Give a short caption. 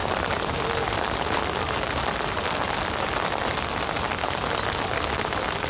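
Steady rain falling: a dense, even patter of many small drops on nearby surfaces.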